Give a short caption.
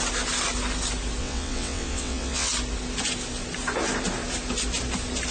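Hands patting and pressing refrigerated biscuit dough flat on a floured plastic plate: an irregular string of soft pats, taps and scuffs.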